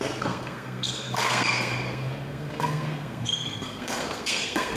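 Badminton players' court shoes squeaking on a sports-hall floor, with several short sharp knocks, over a low steady hum that stops about three and a half seconds in.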